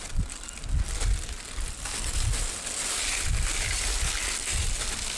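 A knife scoring raw chicken leg pieces, held in hands in thin plastic gloves: crinkling handling noise with soft low thumps, the crinkling heaviest in the middle.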